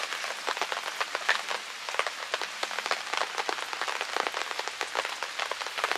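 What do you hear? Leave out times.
Steady rain falling: an even hiss dense with the taps of individual drops hitting surfaces.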